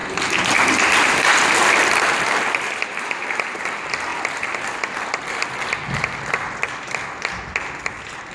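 Audience applauding: the clapping swells about half a second in and then thins to scattered separate claps.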